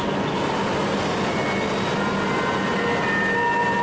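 E5 series Shinkansen train set at the platform at departure: a loud, steady rush and hum from the train, with a faint whine coming in near the end.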